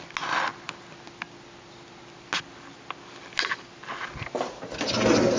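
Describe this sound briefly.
Hinged closet doors handled by hand: sharp clicks and knocks of the latch and doors.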